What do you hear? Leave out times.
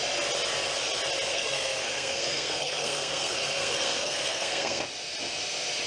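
Handheld angle grinder running steadily, its abrasive disc grinding the edges of steel angle and channel stock, with a constant motor whine over the hiss of the disc on metal.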